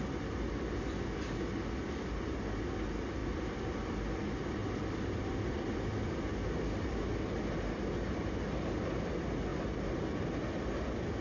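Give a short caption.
Osaka Metro 22 series subway train running at speed, heard from inside the car: a steady, loud rumble of wheels on rail with a few faint steady tones above it.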